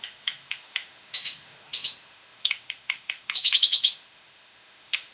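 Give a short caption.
Pastel yellow lovebird singing.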